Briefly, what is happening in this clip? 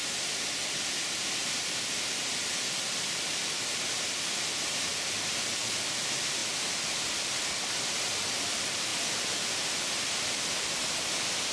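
Waterfall with several broad streams plunging into a pool, making a steady, even rush of water with a hissy top.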